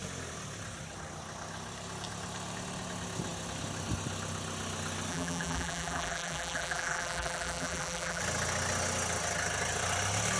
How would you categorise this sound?
Sound effects > Vehicles